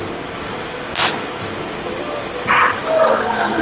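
A single sharp click about half a second in, such as a key or mouse click, over quiet room tone, followed by a brief soft rustle and faint murmuring near the end.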